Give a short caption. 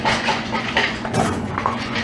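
Schnauzer eating dry kibble from a plastic slow-feed bowl, nosing and licking pieces out from between the raised ridges: irregular clicks and rattles of kibble and muzzle against the plastic.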